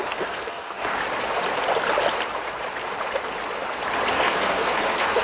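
River water flowing over a shallow stony riffle: a steady babble with small trickles and splashes.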